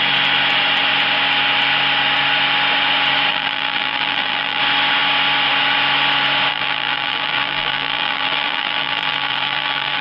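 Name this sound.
CNC spindle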